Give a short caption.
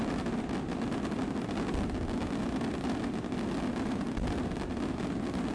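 A daytime fireworks barrage.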